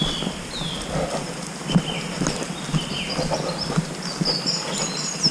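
Footsteps of a walker on a woodland dirt path, an even pace of about two steps a second, with two sharper knocks about two seconds in. Birds sing throughout with short, high, falling calls.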